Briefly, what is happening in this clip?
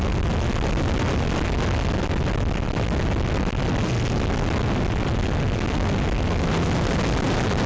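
Steady, loud rush of airflow and propeller noise on a microphone mounted on a radio-controlled T-6 Texan model plane in flight, with no distinct motor pitch standing out.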